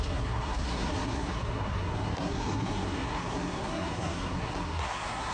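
Steady low car rumble in a parking lot, with one sharp knock about two and a half seconds in: the car's door being shut.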